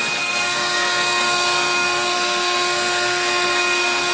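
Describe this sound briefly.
Shop vacuum switched on, its motor spinning up to a steady high whine over a rush of air, as its wide nozzle sucks leaves and dirt out of a car radiator's fins.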